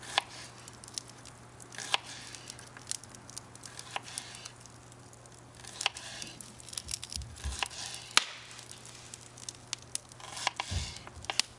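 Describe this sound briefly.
Knife chopping an onion on a wooden cutting board.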